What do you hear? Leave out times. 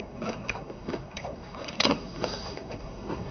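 Tortilla chips crunching as they are bitten and chewed, an irregular run of crisp crunches.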